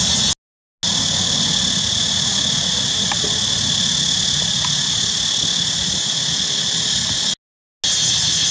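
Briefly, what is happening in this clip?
A steady, high chirring of insects.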